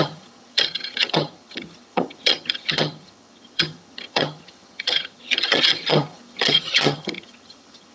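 Banging around: irregular knocks and clicks of a Glock 26 pistol and the phone filming it being handled and bumped on a wooden tabletop. They stop about a second before the end.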